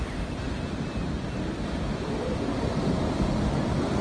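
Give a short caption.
Ocean surf breaking and washing steadily up a sandy beach.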